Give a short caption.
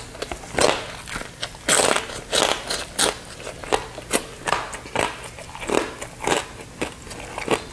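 Crispy pork belly skin bitten and chewed close to the microphone.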